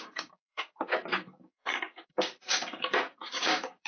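Packaging of a trading-card box being torn open and handled: a run of short, irregular crinkles and rips of wrap and cardboard.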